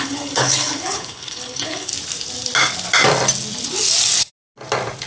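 Butter melting and sizzling faintly in a nonstick pan while a silicone spatula stirs and scrapes it, with a few short scrapes, the loudest about three seconds in. The sound drops out completely for a moment about four and a half seconds in.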